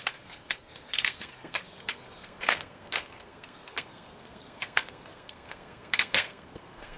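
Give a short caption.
Camping gear being handled by hand.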